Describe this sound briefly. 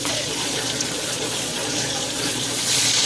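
Pork sausage patties sizzling steadily in a frying pan.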